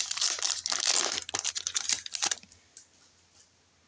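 A stack of trading cards being thumbed through by hand: quick, dense rustling and flicking as the cards slide against one another, stopping about two and a half seconds in.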